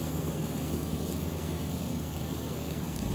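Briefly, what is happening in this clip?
Kubota L4060 tractor's diesel engine running steadily under load while driving a rear finish mower, with a steady hum.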